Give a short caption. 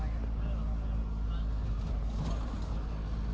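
Engine and road noise inside a moving bus, a steady low drone.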